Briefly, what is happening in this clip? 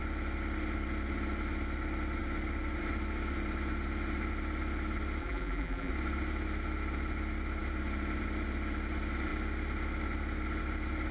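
Single-engine Cessna's piston engine and propeller running steadily in cruise, heard from inside the cockpit as a loud, constant drone.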